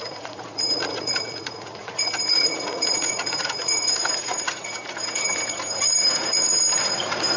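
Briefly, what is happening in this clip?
Bells on a team of yoked oxen ring in short irregular jingles over the clatter of a wooden-wheeled ox cart.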